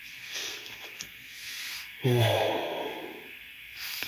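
A man's sigh about two seconds in: a short voiced groan that trails off into breath. Faint rustling and light clicks of trading cards being handled run under it.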